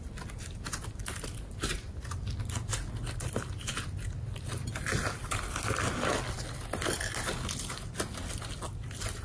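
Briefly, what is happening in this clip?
Hands squishing, pulling and stretching fluffy slime mixed with foam beads: an irregular run of soft crackles, small pops and tearing sounds as the slime is squeezed and pulled apart.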